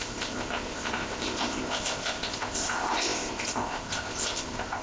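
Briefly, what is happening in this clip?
Domestic cat eating dry cat biscuits from a plastic bowl.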